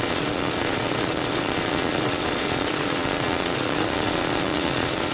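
AC TIG welding arc on aluminum plate, a steady buzz with a constant hum and hiss, as a bead is run with filler rod.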